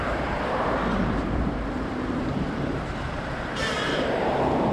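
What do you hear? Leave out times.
Road traffic on a busy street, with vehicles passing one after another.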